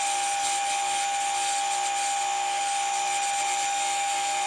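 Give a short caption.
Wood lathe running with a steady motor whine while a wooden handle blank is turned on it, the cutting loud and rough.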